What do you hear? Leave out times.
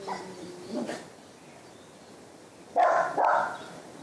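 A dog barking: a quick run of about four barks, a fainter bark.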